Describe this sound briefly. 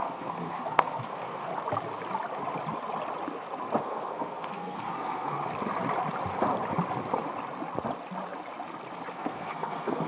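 Underwater pool sound picked up by a submerged camera.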